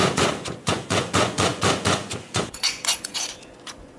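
Pestle pounding in a mortar, rapid even knocks several a second, crushing chillies, shallots and dried shrimp into a coarse spice paste. The pounding stops about two and a half seconds in, followed by a few lighter clicks.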